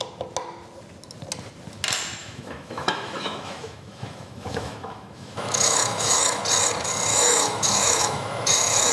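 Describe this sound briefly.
Clicks and knocks as a wooden blank is tightened in a lathe chuck.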